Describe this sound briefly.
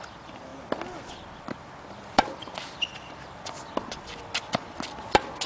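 Tennis balls being struck by rackets and bouncing on a hard court during rallies: a string of sharp pops.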